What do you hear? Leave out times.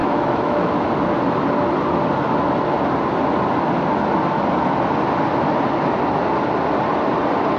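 Spray booth ventilation running: a loud, steady rush of moving air with a faint hum in it.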